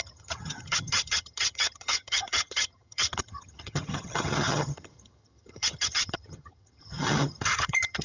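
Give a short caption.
Cordless impact driver run in short bursts, rattling as it drives in the bolts of a motorcycle engine's side cover, with clinks of bolts and tools between the bursts.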